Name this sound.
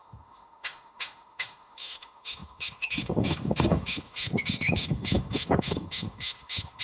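ratchet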